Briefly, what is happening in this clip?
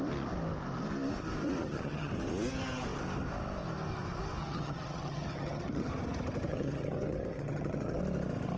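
Off-road vehicle engine running hard under a trail rider, its pitch rising and falling constantly with throttle and gear changes.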